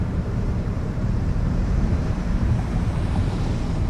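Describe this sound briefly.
Car driving along a city street, heard through a roof-mounted camera microphone: a steady low rumble of road and wind noise.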